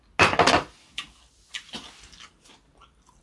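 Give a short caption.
Close-up eating sounds: chewing and crunching of rice and side dishes wrapped in roasted seaweed, with a metal spoon clinking and scraping on a ceramic bowl. Sharp clicks come irregularly.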